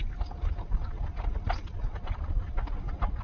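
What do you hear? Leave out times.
Close-miked eating sounds of a person chewing curry-soaked meat and rice: wet, irregular mouth clicks and lip smacks.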